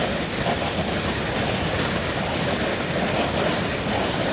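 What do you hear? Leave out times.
Empty open-top freight wagons rolling past, their steel wheels on the rails making a steady, loud rolling clatter.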